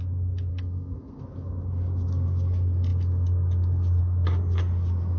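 A steady low rumble that dips briefly about half a second in, with light clicks and taps of a Torx driver on the T25 screws that hold the coil packs to the ignition control module.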